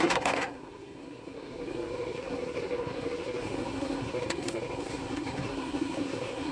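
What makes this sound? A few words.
power tool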